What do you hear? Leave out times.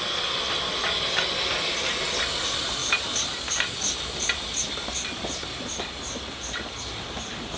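Narrow-gauge steam train approaching and passing, its running hiss growing steadily louder.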